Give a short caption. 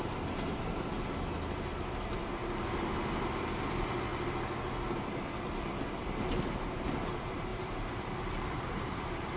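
Caterpillar 3406 inline-six diesel of a 1994 Ford L9000 truck running while driving, heard from the cab: a steady drone whose pitch drifts up and down.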